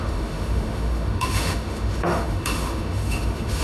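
Metal spoon stirring moist stuffing mix in a glass mixing bowl, scraping through the crumbs and clinking against the glass a few times, loudest a little over two seconds in.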